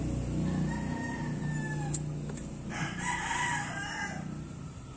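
A rooster crowing: a thinner held call about a second in, then a louder, rougher crow about three seconds in. A low steady hum runs underneath, with a couple of sharp clicks in between.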